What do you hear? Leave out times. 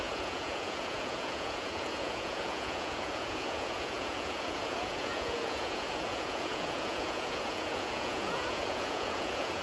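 Steady, unbroken rushing-water noise from a fast-flowing, rain-swollen river and falling rain.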